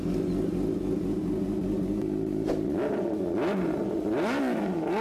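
Honda Hornet 600's inline-four engine, fitted with an aftermarket slip-on exhaust, idling steadily, then revved in about four quick throttle blips that rise and fall in pitch in the second half.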